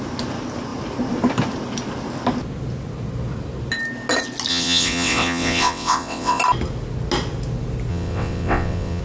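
Wooden spoon scraping and tapping against a stainless steel pot and serving dishes as braised pork is spooned out: light scattered clinks at first, then busier clatter with a few sharp knocks from about four seconds in.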